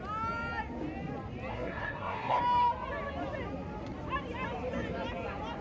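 Spectators' voices overlapping in shouts and chatter around a water polo pool, with one louder held call about two and a half seconds in.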